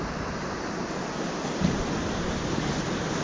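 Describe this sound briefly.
Steady rushing of whitewater rapids heard from the raft.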